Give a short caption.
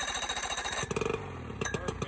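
Old outboard motor with its cowling off being cranked to start: a brief crank.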